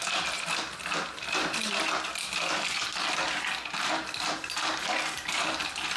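Ice cubes rattling and clinking in a plastic cup as iced coffee is mixed, in a quick uneven rhythm of about two or three clatters a second.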